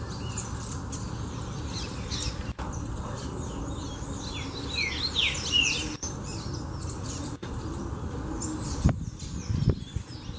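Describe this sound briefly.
A flock of saffron finches and seedeaters calling.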